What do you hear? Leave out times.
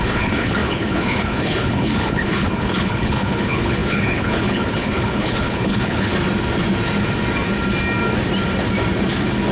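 Union Pacific coal train's hopper cars rolling past: a steady rumble with a running clatter of wheels clicking over the rail joints. Faint high steady squeals from the wheels come and go.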